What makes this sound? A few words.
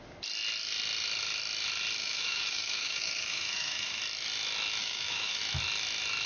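hair clippers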